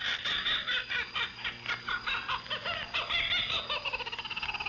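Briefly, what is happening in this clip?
Laughing kookaburra call, Radio Australia's interval signal, heard off-air through a shortwave receiver: bouts of rapid rhythmic chattering that rise and fall, with a steady thin high whistle under it.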